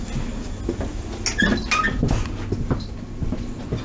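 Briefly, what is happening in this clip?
Footsteps and scattered knocks and clicks from someone walking through a train carriage carrying a camera.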